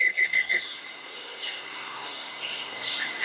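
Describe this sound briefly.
Snowy-crowned robin-chat singing.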